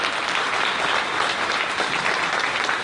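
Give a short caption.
Audience applauding.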